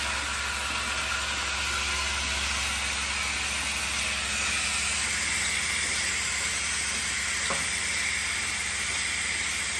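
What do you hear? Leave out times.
Automatic push-pull cap assembly machine running: a steady, even mechanical noise with a constant low hum.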